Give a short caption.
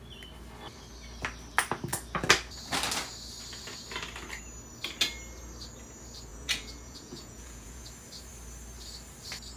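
Kitchen clatter.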